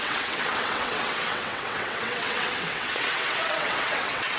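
Steady hiss of ice hockey skates scraping and carving across the ice during play, echoing in the rink, with louder swells now and then.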